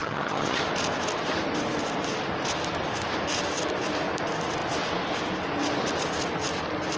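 Flock of feral pigeons pecking at food on a gravelly dirt path: many small, irregular taps and scratches over a steady background hiss.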